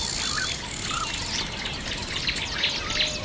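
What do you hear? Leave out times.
Many birds chirping and whistling in short, quick calls.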